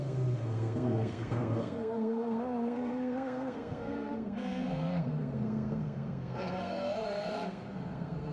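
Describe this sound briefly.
Race car engines revving hard through slalom gates, the pitch repeatedly climbing and dropping as the cars accelerate, lift off and change gear, with sharp cracks in between. The first part is a Lancia Delta S4 rally car.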